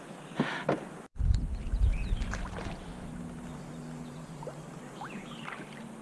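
A brief low rumble from the canoe about a second in, then a faint steady hum with a few faint high chirps, likely birds.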